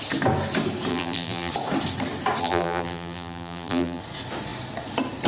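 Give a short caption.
Water boiling hard in a metal pot of instant noodles, with knocks and scrapes of a plastic slotted spoon against the pot as the noodles are lifted out.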